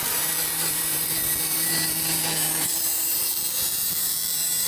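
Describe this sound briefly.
Small battery-powered electric motor in a diecast Dinky Hawker Hurricane model, spinning its propeller.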